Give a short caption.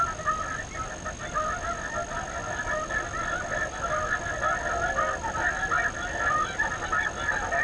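A large flock of snow geese calling together.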